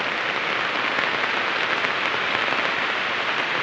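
Steady heavy rain falling on a wet paved street, an even, unbroken hiss.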